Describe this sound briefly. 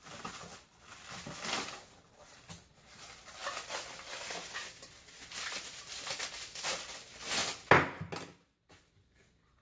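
Plastic packaging rustling and crinkling as stereo microscope parts are unwrapped by hand, with occasional sharp clicks and knocks of parts being handled.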